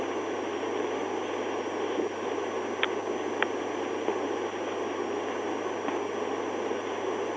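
Steady hiss with a low hum inside a parked police cruiser's cabin, with two faint clicks about two and a half seconds in.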